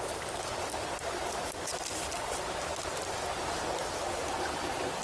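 Creek water running steadily over rocks, with a few light clicks and crinkles about a half to one and a half seconds in as a small reagent powder packet is handled.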